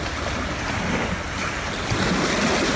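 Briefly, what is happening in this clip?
Wind rushing over the microphone by open water, with small waves lapping against a concrete pier.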